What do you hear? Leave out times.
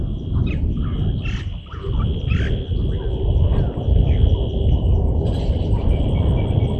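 Bush ambience: a steady high insect drone with a faster buzzing insect above it, and birds chirping.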